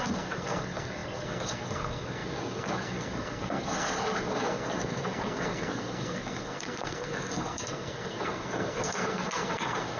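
Cardboard box rustling, scraping and tapping as a cat climbs into it, in scattered light clicks with a brief scrape about three and a half seconds in and a busier run of louder taps near the end.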